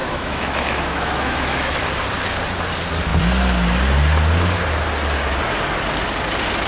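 Street traffic: a steady hum of cars, buses and trucks, with one heavy vehicle's engine rising and then falling in pitch, the loudest moment, about halfway through.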